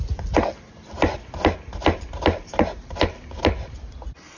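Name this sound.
knocking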